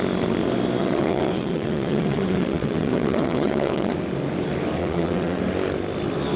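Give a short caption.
Several small racing minibikes' engines revving hard and passing one after another, their pitch rising and falling as they accelerate out of corners.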